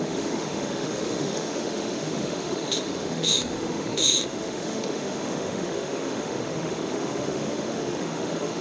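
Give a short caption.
Mountain stream water flowing steadily over rocks.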